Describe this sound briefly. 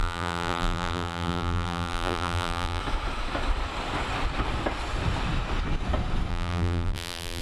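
Vintage wooden-bodied passenger carriages of a steam-hauled train rolling past, their wheels clicking over the rail joints.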